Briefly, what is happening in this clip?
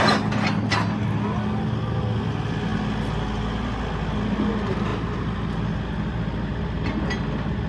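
The Link-Belt 145X4LC excavator's four-cylinder Isuzu diesel idling steadily, with a few brief sharp noises over the hum.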